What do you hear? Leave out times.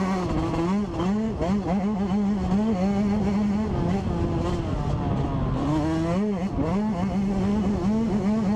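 2005 Yamaha YZ125's single-cylinder two-stroke engine at race throttle, revving up and down as the rider accelerates and backs off.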